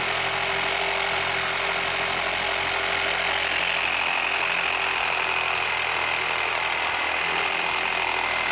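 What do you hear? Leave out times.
DeWalt cordless reciprocating saw fitted with a Milwaukee Torch blade, cutting into the plastic case of a DeWalt 20V battery.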